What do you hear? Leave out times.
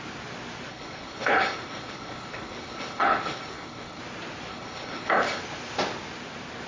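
Chef's knife slicing a pepperoni stick on a plastic cutting board, the blade knocking on the board as each slice goes through: about seven sharp knocks at uneven intervals.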